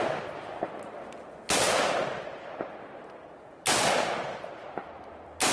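Four rifle shots from a scoped AR-15-style rifle, spaced about two seconds apart, each followed by a long echo dying away.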